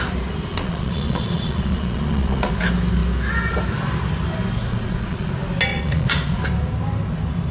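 Metal ladle clinking against a stainless steel pan of thick vegetable kurma: a few scattered sharp clinks, the two loudest about half a second apart near the end, over a steady low hum.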